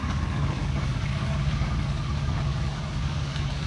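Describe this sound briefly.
A vehicle engine idling, a steady low hum.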